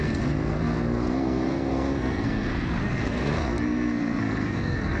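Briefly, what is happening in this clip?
Motocross bike engine, heard onboard, revving up and down again and again as the rider accelerates, shifts and backs off around a dirt track.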